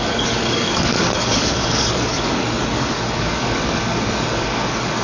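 Night-time insect calling: a thin, steady high-pitched trill that fades out about halfway through, over a constant background hiss. A brief rustle and click come about a second in.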